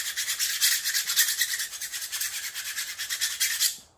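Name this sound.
file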